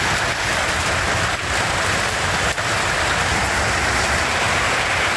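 Rain falling steadily, a dense even hiss with no change in strength.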